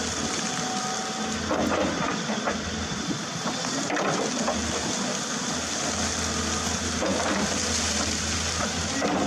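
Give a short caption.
CAT 320D hydraulic excavator's diesel engine running steadily while its steel bucket digs into rocky soil.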